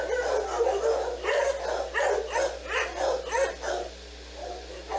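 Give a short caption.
A group of dogs barking over one another, short barks following in quick succession with several dogs calling at once.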